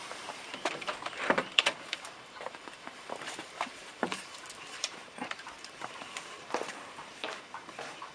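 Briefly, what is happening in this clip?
Caustic soda solution fizzing inside a steel bike frame's seat tube as it dissolves the stuck aluminium seat post and gives off hydrogen.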